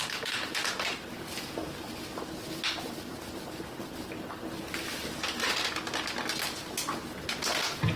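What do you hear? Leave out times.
Paper spice packets rustling and crackling as they are handled and sorted, in several short bursts.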